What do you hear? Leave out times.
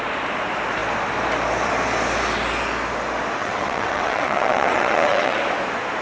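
City street traffic.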